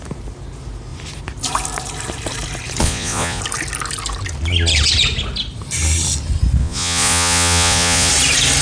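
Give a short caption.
Garden hose spray nozzle spraying water into a concrete basin.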